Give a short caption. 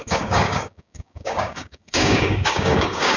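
A thin steel plate scraping and knocking on a steel workbench as spring earth clamps are fixed onto it: a string of separate clanks, knocks and scrapes with short pauses between.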